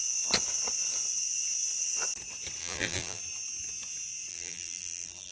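Steady chorus of forest insects, several high, even tones at once, with one part of it dropping away about two seconds in. Over it come a few short scrapes and clicks as a knife scrapes soil from a mushroom stem among dry leaves.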